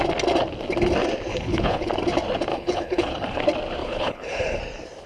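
Carrera Nucleus mountain bike rolling fast over a rough grassy dirt trail. The frame, chain and fittings rattle and click constantly over the bumps, with tyre noise underneath.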